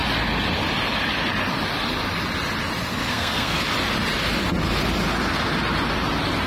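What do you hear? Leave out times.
City traffic on rain-soaked roads: the hiss of tyres on wet asphalt swells and fades as cars, vans and a bus pass.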